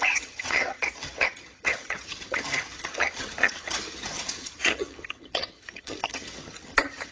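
Month-old Doberman puppies mouthing and chewing at a hand and clothing: an irregular run of small clicks and smacks, with the odd short puppy squeak.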